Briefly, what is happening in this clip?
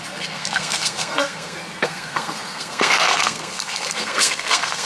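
Dry leaf litter rustling and crackling under a baby macaque scampering across it: scattered sharp crackles.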